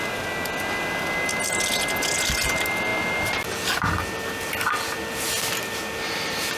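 Steady hissing rush, as from a small blower, with a thin high whine and a few light clicks and taps.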